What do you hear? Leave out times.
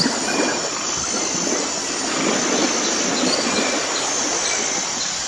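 Rural outdoor ambience: insects chirping in a steady, rapidly pulsing high tone.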